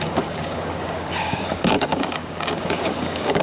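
Sharp clicks and knocks of handling as a bass is unhooked and a soft-plastic lure with its jig head is worked out of its mouth, loudest in a cluster a little over one and a half seconds in, with smaller taps before and after. A steady low hum runs underneath.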